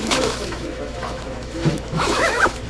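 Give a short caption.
A DoorDash red insulated delivery bag being zipped shut over a bagged food order.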